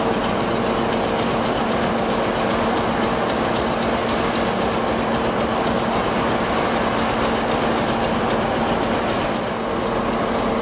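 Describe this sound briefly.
Diesel locomotive engine running under power, a steady drone with a humming tone, mixed with the noise of the train on the rails.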